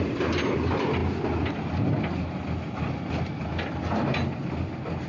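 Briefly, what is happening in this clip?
Sonalika DI 750 tractor pulling away with its steel tipping trailer rattling and clanking: irregular metal knocks over a low engine rumble. Both fade as it moves off.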